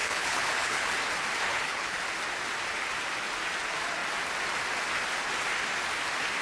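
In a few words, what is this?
audience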